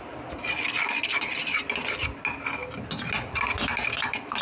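A wooden spoon stirring yogurt raita in a stainless steel bowl, with wet scraping and irregular clicks and knocks against the sides of the bowl.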